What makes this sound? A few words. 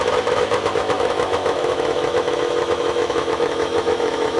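outboard motor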